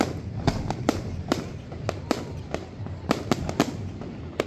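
Aerial fireworks bursting: a quick, irregular run of sharp bangs and pops, a dozen or more in the few seconds, over a steady low background noise.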